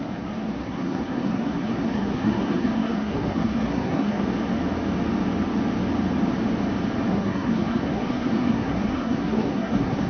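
Steady low hum of a fan running, even throughout with no clicks or changes.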